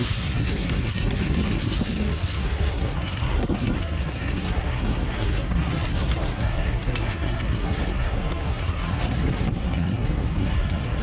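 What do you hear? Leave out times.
Wind buffeting the microphone of a handlebar-mounted GoPro Hero 8 while a mountain bike is ridden, with a steady low rumble and frequent small knocks and rattles from the bike and mount jolting over the trail.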